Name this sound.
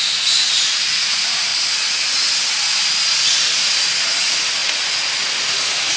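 hiss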